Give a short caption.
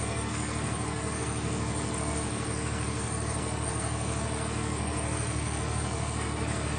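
Mobile car shell baler's hydraulic power unit running steadily, a low even drone, as its grab arm lifts a scrapped car body into the baling chamber.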